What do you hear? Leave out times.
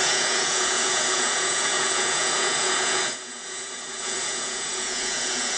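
Pseudorandom white noise from an Arduino Uno's linear-feedback shift register, sent out through PWM pins and a capacitor into small computer speakers: a steady loud hiss with faint steady tones running through it. This is what is guessed to be the high-byte output alone.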